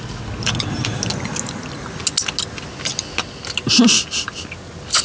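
Wet eating sounds of a person chewing and sucking raspberries and cream off his fingers: scattered lip smacks and mouth clicks, with a short hummed 'mm' about four seconds in.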